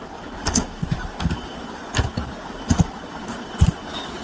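Computer keyboard keystrokes: about eight separate, unevenly spaced taps as a command is typed and entered, the loudest near the end.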